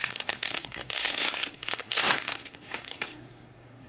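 Foil wrapper of a trading-card pack crinkling and tearing as it is pulled open by hand, a dense crackle that dies down after about three seconds.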